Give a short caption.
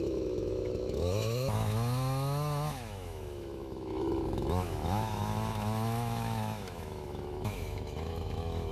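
Two-stroke petrol chainsaw cutting through tree roots and branches.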